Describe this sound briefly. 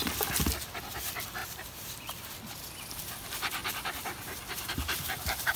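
A small shaggy dog panting, faint, with scattered small clicks through it.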